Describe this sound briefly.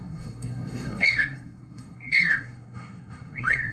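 Cockatiel chirping and whistling.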